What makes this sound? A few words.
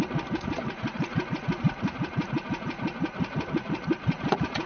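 boat engine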